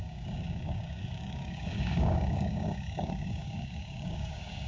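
A quad ATV's engine running and revving as it rides close past and then pulls away down the dirt track, with a heavy low rumble throughout.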